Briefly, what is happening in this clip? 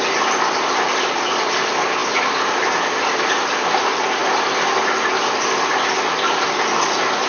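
Steady, even rushing background noise.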